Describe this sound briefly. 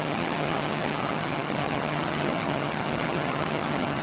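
Sea surf breaking on a rocky, boulder-strewn shore: a steady wash of waves.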